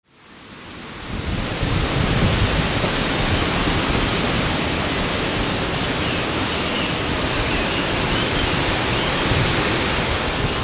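A steady rushing noise with no pitch to it, fading in after a brief silence and easing off near the end.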